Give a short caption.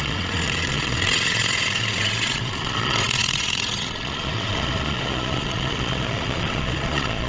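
Harley-Davidson motorcycle's V-twin engine running steadily under way, with a low, even drone and wind rushing past.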